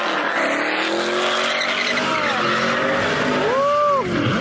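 Pickup truck engine revving up and down while it spins donuts, with steady tire squeal and hiss from the spinning rear tires. A little under four seconds in, the revs climb sharply and drop back.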